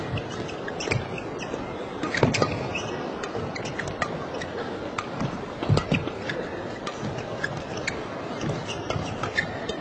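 Badminton doubles rally: sharp racket hits on the shuttlecock at irregular intervals, with short squeaks of shoes on the court floor.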